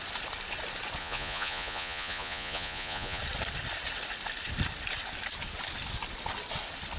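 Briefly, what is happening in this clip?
African wild dogs wading and splashing through shallow floodwater: irregular splashes and sloshing steps.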